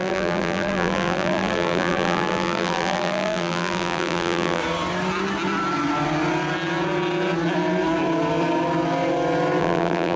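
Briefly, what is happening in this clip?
Several 125cc racing motorcycles accelerating away from a standing start and racing. Their engines rise in pitch through each gear and drop back at every shift, with several engines overlapping.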